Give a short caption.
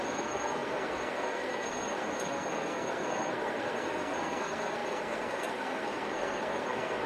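Class 37 diesel locomotive, with its English Electric V12 engine, drawing in and stopping.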